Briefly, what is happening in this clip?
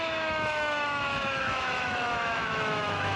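Siren on a 2007 Seagrave Marauder fire engine, its pitch sliding slowly downward.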